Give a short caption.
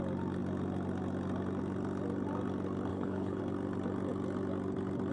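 P-51D Mustang's Packard Merlin V12 idling steadily on the ground, propeller turning.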